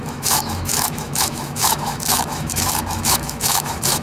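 A serrated ring fish scaler scraping the scales off a barbel, stroke after stroke against the lie of the scales, about two to three short scrapes a second.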